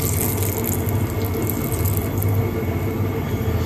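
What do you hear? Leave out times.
Garlic butter soy sauce poured from a pan over a steak rice bowl, trickling and dripping, over a steady low hum.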